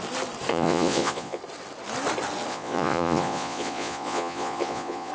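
Battery-electric farm transport cart driving across a dirt yard: a faint electric motor whine with tyre noise on the ground, and two louder rough rushes of noise about a second and three seconds in.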